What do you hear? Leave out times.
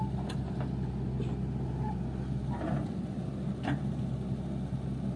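Backhoe loader's diesel engine running steadily while the backhoe arm digs soil, with a few short knocks.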